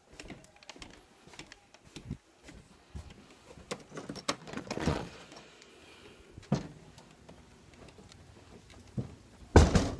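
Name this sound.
door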